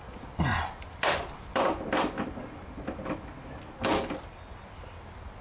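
Hand wrench and bolts knocking against a metal platform bracket as it is tightened down in a Jeep's cargo floor: about five separate knocks and clunks.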